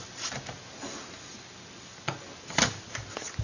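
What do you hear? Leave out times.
Rubberized plastic back cover of a Barnes & Noble Nook e-reader being pressed and snapped back onto the device: a few faint, scattered clicks and taps as the clips seat.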